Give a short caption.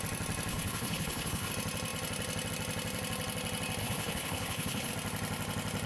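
460cc 25 hp air-cooled kart engine on its first run, idling steadily.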